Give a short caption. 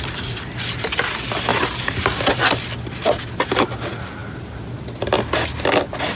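Scissors trimming the overhanging edge of patterned paper on a notepad cover: a scattered series of short snips, with paper rustling as the cover is handled between them.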